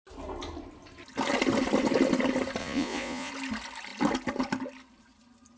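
Toilet flushing: a rush of water that swells about a second in and dies away about four and a half seconds in.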